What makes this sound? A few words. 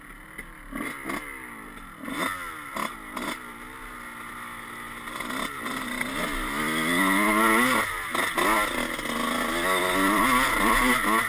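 dirt bike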